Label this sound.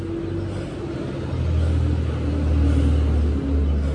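vehicle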